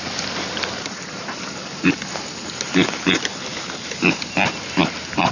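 Piglet grunting: about eight short, separate grunts beginning a couple of seconds in, with the sound cutting off abruptly near the end.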